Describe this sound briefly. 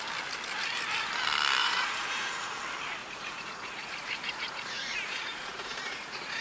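Many birds calling at once over a steady hiss.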